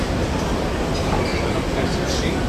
berlin, alexanderplatz: kaufhaus - the city, the country & me: department store
escalator soundwalk
the city, the country & me: may 15, 2010
Berlin, Germany, 15 May 2010, ~15:00